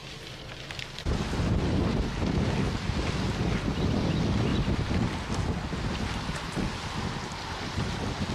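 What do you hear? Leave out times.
Wind gusting hard against the microphone.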